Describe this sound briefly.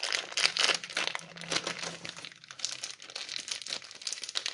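Candy wrappers crinkling and tearing as sweets are unwrapped by hand.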